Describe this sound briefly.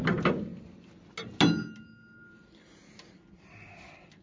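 Steel rear door hardware of a live bottom trailer being worked open.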